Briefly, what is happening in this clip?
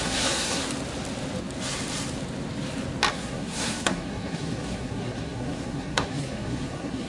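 Sliced meat and green onions sizzling and bubbling in broth in a large stainless steel pan on a gas range.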